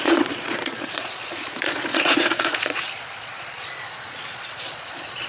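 Insects chirping steadily at a high pitch, with a few sharp clicks and knocks during the first three seconds.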